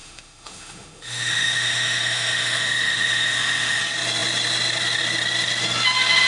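A bandsaw is switched on about a second in and then runs steadily, a low motor hum under a high whine. Near the end the sound gets slightly louder and a new tone joins in.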